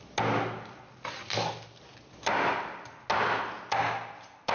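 Crispy deep-fried pork tail being chopped hard with a knife: seven sharp, forceful chops at irregular intervals of under a second, one of them lighter, each dying away quickly.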